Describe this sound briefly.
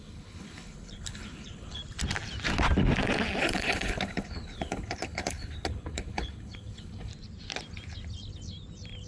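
Baitcasting rod and reel being cast and reeled in.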